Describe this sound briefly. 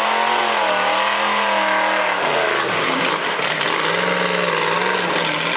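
A mud-bog truck's engine revving hard, its pitch climbing and dropping again and again.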